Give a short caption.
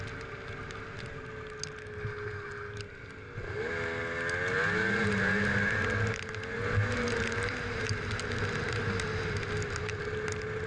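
Snowmobile engine running at trail speed.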